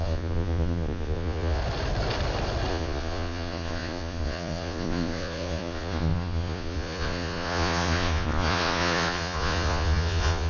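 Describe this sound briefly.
Wind buffeting the microphone.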